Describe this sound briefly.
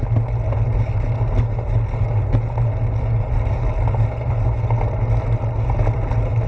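Steady low rumble of wind and road vibration from a bicycle rolling over a brick-paved street, picked up by a handlebar-mounted GoPro.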